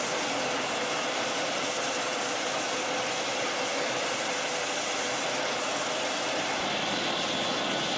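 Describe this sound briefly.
Mi-8 helicopter's twin turboshaft engines running on the ground with the rotors turning: a loud, steady turbine rush.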